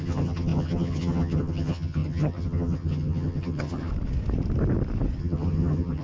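Wind rumbling on the camera microphone as a mountain bike rolls fast along a rocky dirt trail, with tyres crunching over loose stones and the bike rattling in many short sharp clicks and knocks.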